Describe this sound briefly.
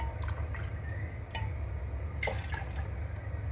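Milk poured from a ceramic cup into a stainless steel saucepan, splashing and filling, with a few light clinks of the cup against the pot.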